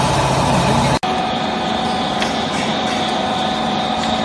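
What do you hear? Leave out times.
Vertical hydraulic baler's electric motor and hydraulic pump running with a steady hum.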